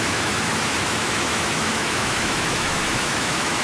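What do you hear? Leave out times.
Loud, steady hiss like static, even across the whole range from low to high, with no tone or rhythm.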